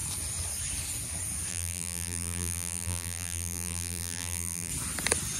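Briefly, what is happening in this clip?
Cat purring.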